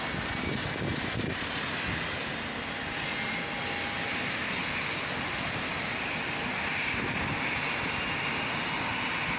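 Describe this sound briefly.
Airliner jet engine running with a steady rush.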